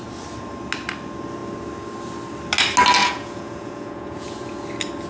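Small hard plastic clicks and clatter of miniature toy pieces being set down and handled on a mini cake stand: two light taps about half a second in, a quick cluster of clicks near the middle, the loudest, and one more tap later.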